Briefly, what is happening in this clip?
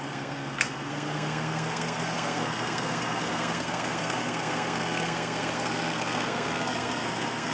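1994 Air King by Lasko 9733 20-inch box fan running, a steady motor hum over a rush of air.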